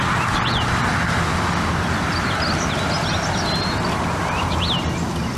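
Chevrolet Silverado 2500HD's 6.0-litre gas V8 running steadily at idle, with a few bird chirps over it.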